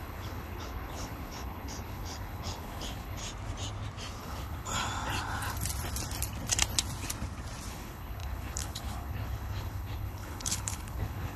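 American pit bull terrier breathing hard through its nose in short rhythmic breaths, about two a second, while it hangs by its jaws from a rope toy. Its metal chain clinks and clatters sharply several times in the second half.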